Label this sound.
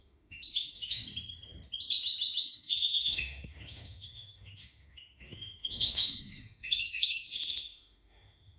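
songbird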